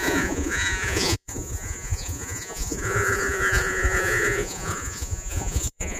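A dairy cow mooing: one long call of about a second and a half near the middle, with a few short, fainter calls in the first second. The sound drops out briefly twice where the clips are cut.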